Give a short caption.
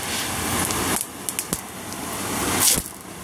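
Garden hose spraying a jet of water over a lawn.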